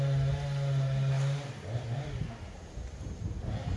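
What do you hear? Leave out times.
A small engine running steadily off-camera.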